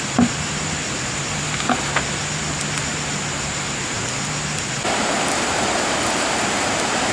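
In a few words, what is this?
campfire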